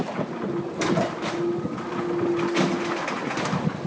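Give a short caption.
Excavator demolishing a building's steel frame: irregular clangs, crunches and scrapes of metal and debris, with an on-and-off whine from the machine.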